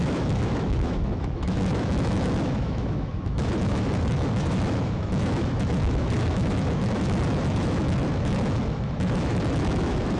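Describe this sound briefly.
Aerial firework shells bursting in a rapid, dense barrage of overlapping booms and crackle, so loud that the recording stays at full scale.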